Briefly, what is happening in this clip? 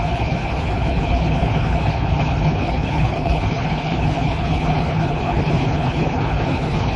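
Cabin noise of an SMRT CT251 Thomson–East Coast Line metro train running in service: a steady low rumble of wheels on rail with a constant hum.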